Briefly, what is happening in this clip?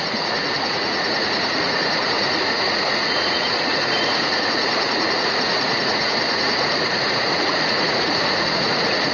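Insect chorus of crickets.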